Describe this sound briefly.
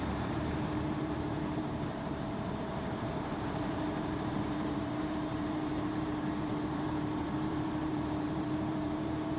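Heavy truck cruising on a highway, heard from inside the cab: a steady engine drone and road noise with a constant hum.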